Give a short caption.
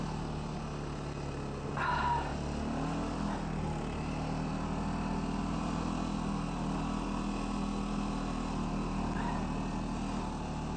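ATV engine running steadily under way, its revs rising and falling a couple of times.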